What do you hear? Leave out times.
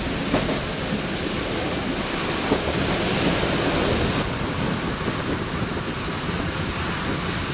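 ALn 663 diesel railcar running along the line, a steady rumble of wheels on rail and engine heard from inside the passenger compartment, with a few faint knocks.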